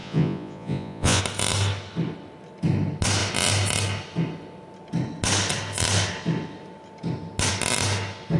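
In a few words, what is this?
MIG welder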